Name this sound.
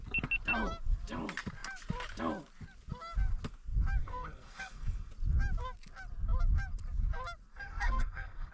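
goose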